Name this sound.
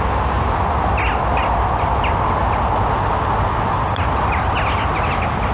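golf putt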